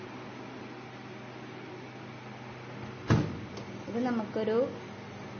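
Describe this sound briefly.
Convection microwave oven humming steadily.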